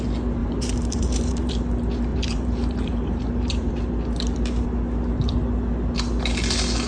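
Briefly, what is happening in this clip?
Crisp fried-fish batter crunching in scattered bites and chews over a steady electrical hum.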